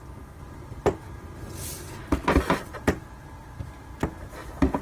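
Clear acrylic stamp block tapped onto an ink pad and pressed onto paper: a scatter of light knocks and taps, several in quick succession about two and a half seconds in and another group near the end.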